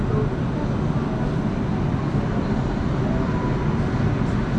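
Steady low hum and rumble of a Brussels metro train standing at an underground station platform, mixed with the hubbub of the station.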